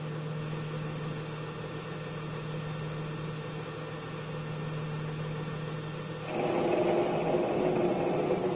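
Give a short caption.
Intelitek Prolight benchtop CNC lathe running with a steady spindle-motor hum.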